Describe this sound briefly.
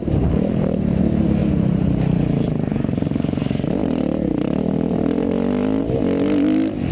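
2011 KTM 350 XC-F's single-cylinder four-stroke engine revving up and dropping back over and over as the dirt bike is ridden hard round a motocross track, heard from a helmet camera.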